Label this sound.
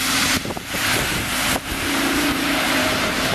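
bus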